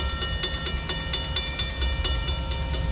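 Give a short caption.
Distant rumble of an approaching CSX SD70MAC diesel-electric locomotive and its train.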